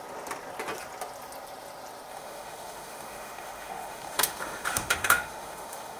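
Hot oil in a T-fal electric deep fryer sizzling and bubbling steadily as food fries. The fryer's lid is opened, with a couple of clicks about half a second in and a cluster of louder metallic clanks around four and a half seconds in.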